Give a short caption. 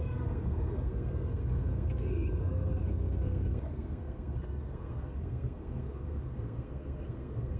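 Inside a Mears Connect motorcoach.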